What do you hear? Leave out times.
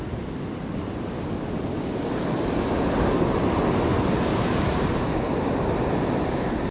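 Ocean surf breaking and washing up a sandy beach, a steady swelling rush with wind buffeting the microphone.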